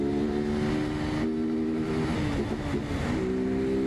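Motorcycle engine running at steady revs while riding, with wind rush on the microphone. The even engine note breaks up for about a second past the middle, then comes back at the same pitch.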